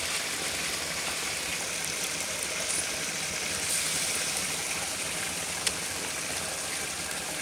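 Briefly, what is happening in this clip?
Chicken stew sizzling and simmering in a cast-iron pot over a fire: a steady hiss with occasional sharp pops.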